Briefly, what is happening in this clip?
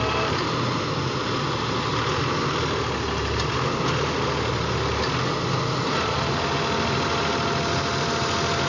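Force Sanman 5000 tractor's diesel engine working hard under load as it strains to pull a heavily loaded soil trolley out of soft ground.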